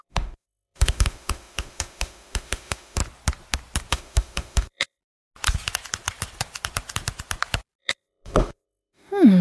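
Smartphone touchscreen keyboard clicking as a message is typed: a run of sharp, even clicks about three a second, a short pause, then a second, quicker run. Near the end come two brief, separate sounds.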